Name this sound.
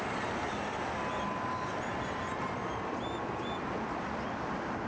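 jet engine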